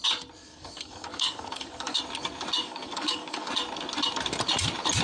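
Chief 'Peter' single-cylinder diesel engine being hand-cranked to start: sharp mechanical clicks come faster and faster as the flywheel spins up. Near the end it begins to fire.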